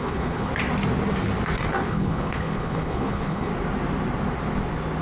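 Chocolate syrup squeezed from a plastic squeeze bottle into a glass, a few faint squelches. A sharp click with a short ring follows about halfway through, and near the end a light knock as the glass is set down on a wooden chopping board.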